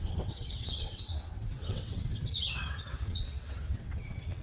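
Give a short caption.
Small birds chirping.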